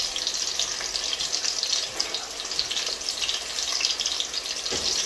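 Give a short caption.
Saltfish fritter batter shallow-frying in hot oil in a pan, a steady sizzle with fine crackling.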